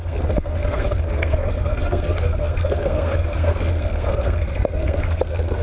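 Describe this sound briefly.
Steady rush and gurgle of water streaming past a camera held underwater as it moves through the sea, over a constant low rumble.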